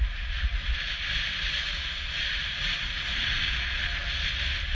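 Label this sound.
skis on snow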